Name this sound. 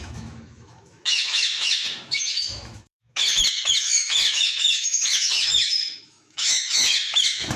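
parakeet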